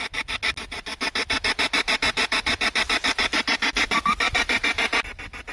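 Ghost-hunting spirit box sweeping through radio stations: a fast, even chopping of radio static, about ten clicks a second, with the hiss growing thinner near the end.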